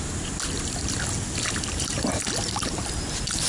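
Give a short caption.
Light splashing and sloshing of water as a hooked roach is played and skimmed across the lake surface on a float rod, with scattered small clicks and splashes.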